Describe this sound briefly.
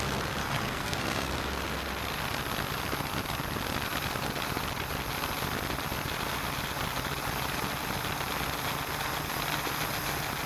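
S650APM hexacopter's six electric motors and propellers running steadily in flight, heard from the camera mounted on the craft, with a rush of air noise.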